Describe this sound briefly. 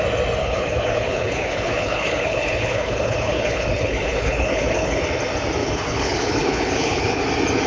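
G scale model freight train running along an elevated garden-railway track, a steady rumble of the diesel locomotive and its hopper cars rolling on the rails.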